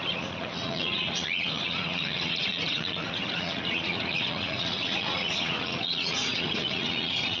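Many caged budgerigars and other small parrots chirping and chattering together in a dense, continuous twitter.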